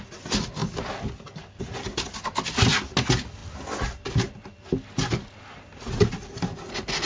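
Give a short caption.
Cardboard packaging being opened and handled.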